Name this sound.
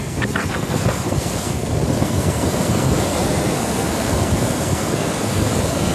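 ocean surf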